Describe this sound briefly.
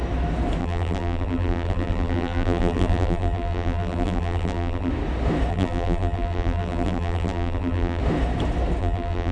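Alishan Forest Railway train running along the line.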